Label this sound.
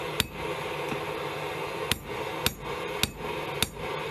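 hammer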